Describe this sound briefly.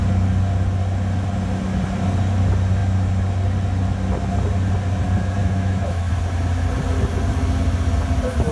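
Ferry boat's engines running with a steady low drone under a rush of wind and water, heard from the open deck.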